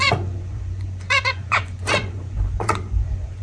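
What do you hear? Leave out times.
Zebra finches calling: short, sharp calls and brief quick runs of notes, about fifteen scattered irregularly, over a steady low hum.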